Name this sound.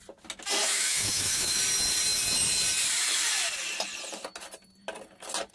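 metal chop saw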